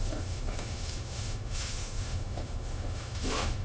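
Fabric rustling and rubbing as a knee-high sock is pulled up over leggings: short scratchy swishes, with a louder one near the end, over a steady low hum.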